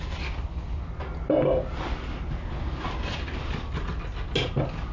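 Kitchen knife slicing butter over an aluminium billy can, with small clicks and scrapes and two sharp clunks of metal on the pot, one about one and a half seconds in and one near the end.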